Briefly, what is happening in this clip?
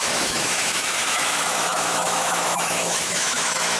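Small two-gallon oil-lubricated piston air compressor running steadily while it fills an air tank.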